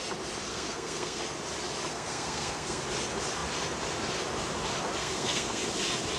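Puffing Billy narrow-gauge steam locomotive working along the line, its exhaust chuffing in an even rhythm over the running rumble of the train, growing louder as it approaches.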